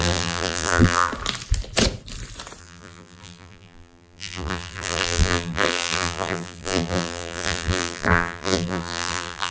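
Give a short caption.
Large glossy slime mixed with small beads being poked, squeezed and kneaded by hand. It gives irregular wet crackles and pops.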